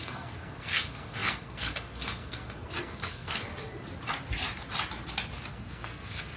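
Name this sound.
knife cutting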